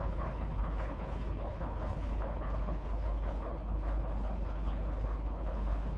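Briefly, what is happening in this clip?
Driverless metro train running on its rails.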